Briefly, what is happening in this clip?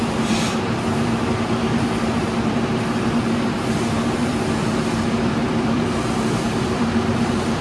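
Steady mechanical hum of running equipment, with a constant low tone under a broad hiss and a few brief faint high-pitched rustles.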